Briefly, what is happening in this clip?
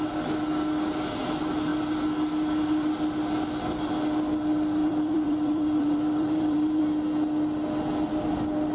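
Airliner jet engines.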